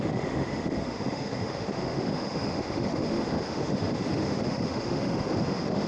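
Vehicle driving on an unpaved sandy track: steady engine and road noise with wind buffeting the microphone.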